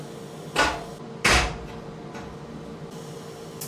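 Two sharp metal knocks, the second louder and ringing briefly, as a stainless steel nozzle is handled on a steel welding table while setting up a TIG tack weld. A few faint ticks follow near the end over a steady low hum.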